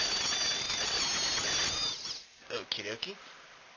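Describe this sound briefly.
Dremel rotary tool running at high speed, its bit grinding away the plastic around the centre hole of a DVD.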